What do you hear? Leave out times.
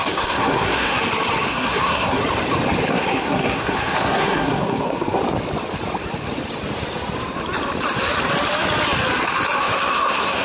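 Vector SR80 Pro RC speedboat's brushless electric motor whining, its pitch rising and falling with the throttle as the boat runs across the water, over a steady wash of wind and water noise.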